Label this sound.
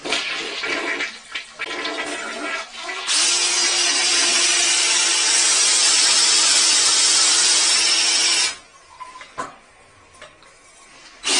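drain cleaning machine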